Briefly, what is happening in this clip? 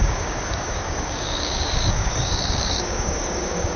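Insects calling in a steady high chorus.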